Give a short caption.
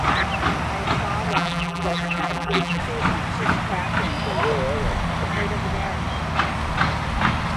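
A brood of ducklings peeping: many short, thin, falling peeps, over a steady low rumble.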